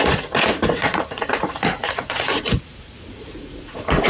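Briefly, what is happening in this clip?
Plastic bag of Espoma organic potting mix crinkling and rustling as soil is scooped out and tipped into a pot, a dense run of crackly clicks.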